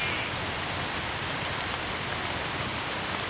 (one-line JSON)
{"title": "茅埔坑溼地, 南投縣埔里鎮桃米里 - Rainy Day", "date": "2015-08-11 16:09:00", "description": "Bird calls, Rainy Day\nZoom H2n MS+XY", "latitude": "23.94", "longitude": "120.94", "altitude": "470", "timezone": "Asia/Taipei"}